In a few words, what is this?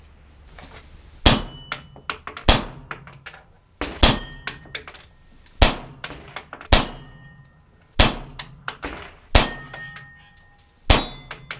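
pistol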